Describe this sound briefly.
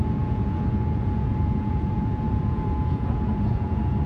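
Jet airliner cabin noise from a seat over the wing: a steady, loud rush of engines and airflow with a constant whine on top.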